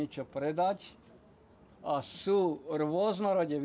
Trhovisko Zilinska
Unedited recording of a talk about local neighbourhood.
Bratislava, Slovakia, 13 June 2014, ~21:00